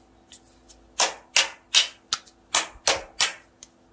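Palms slapping together as they pat a small lump of cookie dough: a quick run of about eight sharp slaps, roughly three a second, starting about a second in.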